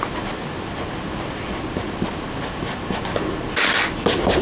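Eraser rubbing faintly on drawing paper, then, near the end, a quick run of loud paper rustles and brushing strokes.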